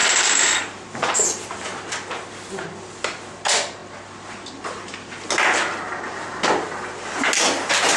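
A rapid run of light metallic clinks and rattles lasting about a second, followed by a few scattered short taps and scrapes.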